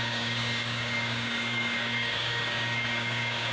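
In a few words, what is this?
machine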